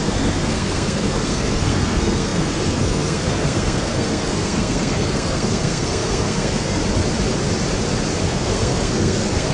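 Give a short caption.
Steady rushing of a river over rapids and small cascades among rocks.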